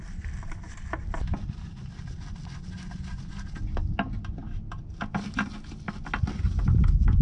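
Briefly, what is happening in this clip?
Mercedes OM617 oil pan being fitted to the engine block.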